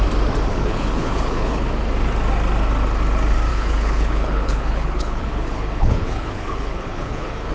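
City street traffic with a steady low rumble of passing vehicles. One sharp thump about six seconds in.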